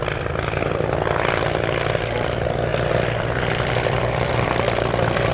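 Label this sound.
propeller airplane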